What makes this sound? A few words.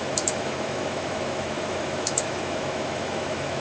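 computer mouse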